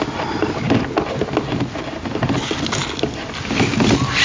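Small plastic clicks and handling noises as the lid on top of a Masand 16-litre battery sprayer's plastic tank is fitted and closed, with a louder rustling scrape building near the end.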